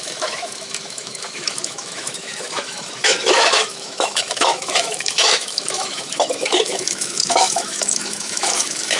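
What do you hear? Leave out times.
Batter-coated raw mango slices frying in hot oil in a pan over a wood fire.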